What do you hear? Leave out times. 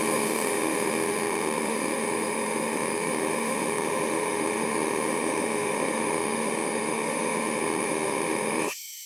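MIG welding arc from an EWM Picomig 225, laying a fillet weld on 2 mm chrome-nickel sheet with 1 mm chrome-nickel wire under argon with 2.5% CO2: a steady buzzing hiss.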